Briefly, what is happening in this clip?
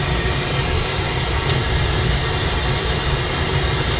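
Glassworking bench torch burning with a steady rushing flame noise, strongest in the low end, while a glass tube is turned in the flame.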